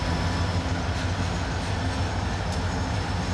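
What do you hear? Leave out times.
Norfolk Southern freight train's diesel locomotives passing with a steady engine rumble.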